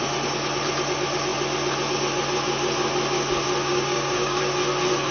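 Electric home candyfloss machine running, its motor and spinning sugar head giving a steady hum.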